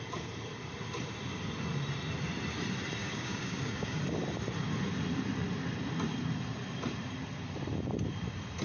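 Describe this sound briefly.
Passenger coaches of a train rolling past on the track: a steady rumble of wheels on rails with scattered clicks.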